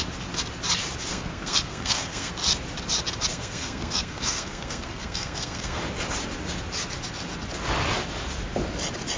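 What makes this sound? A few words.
chalk on paper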